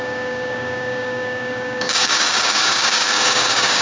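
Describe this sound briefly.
MIG welder running two welds on the car's sheet-steel package tray extension.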